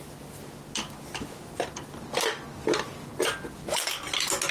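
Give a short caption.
A steel bar clinking and knocking against the crankshaft and block of a stripped Daewoo Lanos engine.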